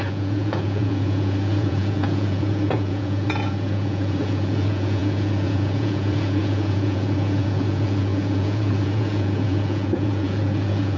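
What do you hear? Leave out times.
Steady low hum of a running kitchen appliance.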